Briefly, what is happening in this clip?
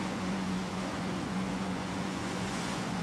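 Steady low hum of a Hurtigruten coastal ship's engines, heard inside the wheelhouse, over an even rushing noise.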